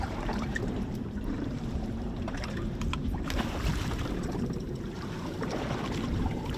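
Fishing boat at idle on open water: a steady low rumble with water sloshing against the hull and wind on the microphone. A few sharp clicks come about two to three seconds in.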